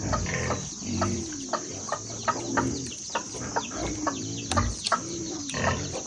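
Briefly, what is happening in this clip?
Chickens clucking again and again, with many small clicks and taps and a steady high-pitched hum behind them.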